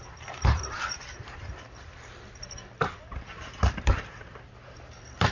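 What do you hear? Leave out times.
Labrador puppy playing.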